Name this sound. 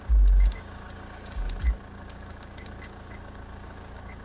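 subwoofer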